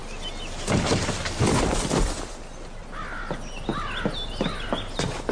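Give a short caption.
Scuffle sounds as a man is struck down: several sharp thuds and knocks.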